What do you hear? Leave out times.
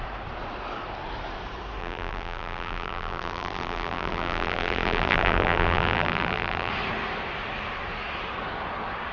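A vehicle passing by.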